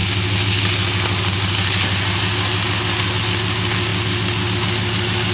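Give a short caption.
Turkey burger patties sizzling with a steady hiss on a hot Blackstone flat-top griddle as they are smashed flat with a metal burger press.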